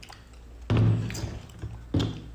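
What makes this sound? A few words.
glass mug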